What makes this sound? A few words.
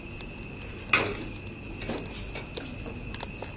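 keypad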